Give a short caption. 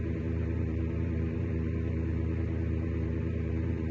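Paramotor engine and propeller running steadily in flight: a loud, even drone that holds one pitch throughout.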